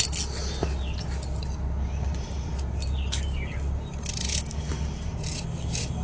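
Kitchen knife cutting ivy gourds (kundru) held in the hand: a run of short, crisp cuts at irregular intervals over a low steady hum.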